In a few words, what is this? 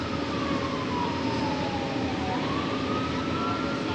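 siren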